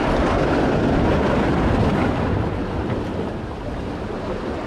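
Sea surf washing against the rocks, a wave swelling over the first couple of seconds and then fading.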